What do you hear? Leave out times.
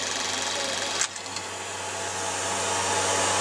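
Kalart Victor Model 65-10 16mm sound projector running: a steady mechanical clatter with a low hum.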